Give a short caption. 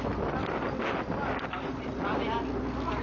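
Indistinct men's voices over wind buffeting the microphone, with a steady low rumble underneath.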